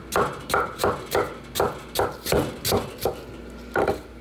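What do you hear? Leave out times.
Chef's knife dicing peeled apples on a wooden cutting board.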